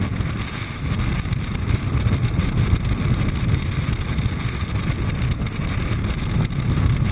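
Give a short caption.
Loud, steady rush of freefall wind buffeting the microphone of a helmet-mounted camera.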